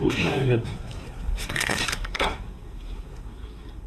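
A few sharp metallic clicks and clinks about two seconds in, as the old centrifugal clutch and its chain are worked off a go-kart engine's crankshaft, followed by quieter handling noise.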